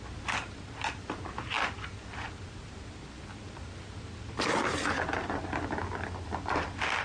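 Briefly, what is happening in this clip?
Plastic ball rolling and rattling around a plastic Turbo Track cat toy as a cat bats it, with sharp plastic clicks and knocks.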